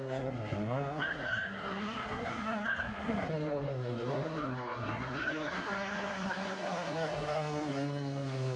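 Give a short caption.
Fiat Cinquecento rally car's engine revving hard and dropping back over and over as the driver goes on and off the throttle and through the gears, with tyres squealing in some of the corners.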